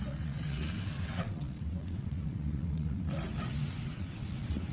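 Outdoor beach shower spraying water in a steady hiss that cuts off suddenly about three seconds in, over a low wind rumble on the microphone.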